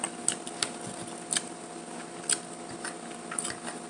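Scattered soft clicks and light taps of eating: a fork working grits in a dish, with faint mouth sounds, over a low steady hum.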